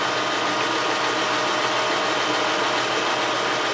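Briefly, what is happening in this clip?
Metal lathe running while a taper is turned on the workpiece: a steady motor and spindle hum with a few held whining tones.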